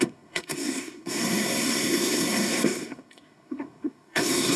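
Rebuilt Kawasaki 28 hp lawnmower electric starter motor bench-tested off jumper cables: a few sharp clicks as the clamp makes contact, then the starter spins free twice, each run about a second and a half of steady whirring hum. The owner puts its odd cranking sound down to an armature bent at the factory.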